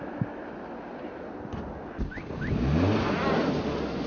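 A car engine revving up, its pitch rising, starting about three seconds in after a quiet stretch of background hiss.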